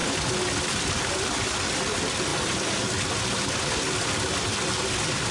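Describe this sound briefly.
Steady rushing of water, with people's voices faint in the background.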